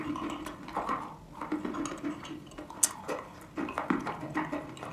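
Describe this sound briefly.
Chalk being bitten and chewed: a run of crisp crunches and clicks with softer, wetter chewing between them.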